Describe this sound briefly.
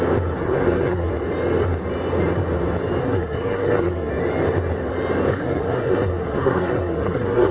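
Steady drone of a car driving at highway speed, heard from inside the cabin: engine, tyre and wind noise running evenly throughout.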